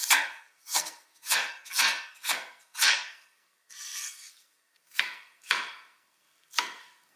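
Kitchen knife chopping a carrot on a wooden cutting board: about nine crisp chops at an uneven pace, with a softer rustle a little before halfway and a pause after it.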